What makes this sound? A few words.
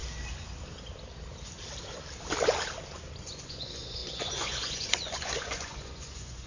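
water splash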